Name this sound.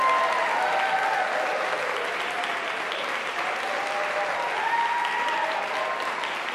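applause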